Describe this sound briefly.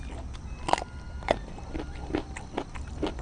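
A person chewing crisp raw vegetables (lalapan leaves and stems) close to the microphone.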